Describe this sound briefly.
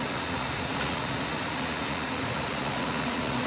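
EF65 electric locomotive approaching slowly at the head of a container freight train, its steady hum growing louder throughout.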